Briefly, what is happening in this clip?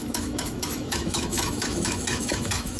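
Wire whisk beating yogurt in a ceramic bowl.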